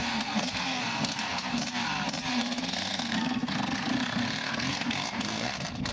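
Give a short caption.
Two-stroke Honda CR125 motocross bike revving as it pulls away and is ridden across a field, its pitch rising and falling with the throttle.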